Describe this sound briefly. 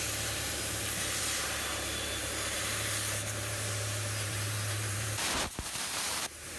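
Laser cutting machine cutting thin sheet metal: a steady hiss at the cutting head over a low machine hum.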